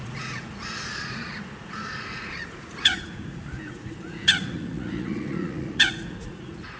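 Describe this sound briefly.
Birds calling.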